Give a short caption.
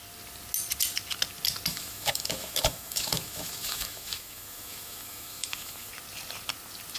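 Small metal pocket-knife parts clicking and knocking as they are handled and fitted together on a cloth-covered bench.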